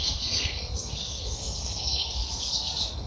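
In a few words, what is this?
rooster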